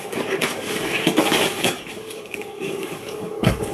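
Scissors cutting through a cardboard shipping box: irregular snips and crunches of the blades through the board, with rustling as the box is handled and a heavier knock of the box near the end.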